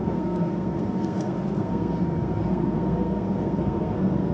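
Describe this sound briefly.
Airbus airliner's jet engines idling as it taxis, heard inside the cabin: a steady low rumble and hum with a steady high whine over it.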